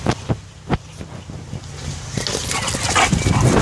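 Two dogs running up a grass path toward the camera: a rustling noise builds as they come close near the end, with a short dog vocalisation about three seconds in. Three sharp clicks sound in the first second.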